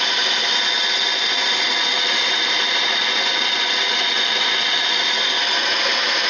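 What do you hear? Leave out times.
Bench metal lathe running at a steady speed, turning a bar supported in a ball-bearing steady rest: a constant mechanical whir of gears and bearings with several steady tones.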